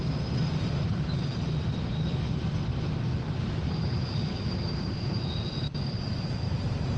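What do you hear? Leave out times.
Freight train of autorack cars rolling past: a steady rumble of wheels on rail, with a thin high-pitched wheel squeal coming and going.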